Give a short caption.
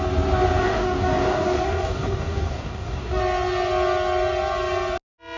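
Indian Railways diesel locomotives sounding multi-tone chord horns. In the first part, a horn gives a short blast.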